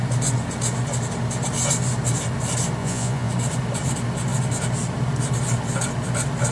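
Sharpie marker writing on paper: a quick run of short scratchy pen strokes as a line of words is written, over a low steady hum.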